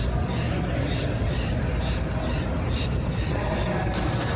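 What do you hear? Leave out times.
SURGE 360 training platform worked rapidly.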